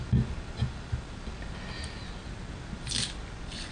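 Masking tape being peeled off the edge of a freshly painted brake disc while the paint is still tacky: soft handling knocks, then a short crisp rip of tape about three seconds in.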